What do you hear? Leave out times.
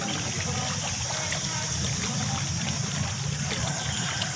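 Steady outdoor background noise: a low rumble with a hiss over it and scattered small clicks.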